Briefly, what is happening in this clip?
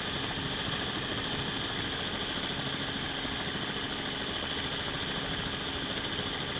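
Multirotor drone's electric motors and propellers running at a steady hover, heard from the camera on board: an unchanging high whine over a lower hum.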